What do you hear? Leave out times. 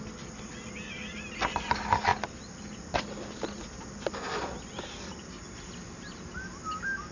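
Insects chirping steadily at a high pitch, with short bird calls now and then. Over this come scattered clinks of a metal camping pot and its wire handle, and hot water poured from the pot into a paper instant-food cup.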